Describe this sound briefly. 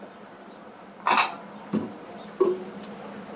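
Homemade microwave-transformer spot welder joining nickel strip to 18650 lithium cells: about five sharp snaps.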